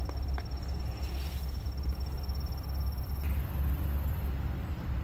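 An insect's high, thin, steady trill that stops about three and a half seconds in, over a low rumble, with a few light clicks in the first second.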